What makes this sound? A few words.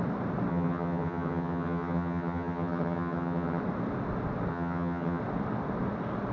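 parrot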